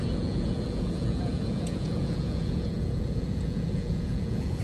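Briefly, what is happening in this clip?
Jet airliner engines running at low power, heard inside the cabin as the plane taxis: a steady, unbroken rumble with a thin high whine over it.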